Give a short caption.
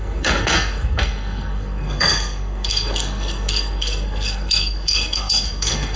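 Metal-on-metal clinks and knocks from handling the steel hardware of a distribution transformer's low-voltage bushing and an adjustable wrench.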